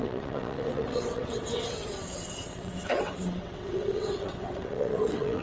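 Engine of a FLAND FL45 mini articulating wheel loader running as the machine drives in turning loops, with a wavering whine over the engine and one sharp clank about three seconds in.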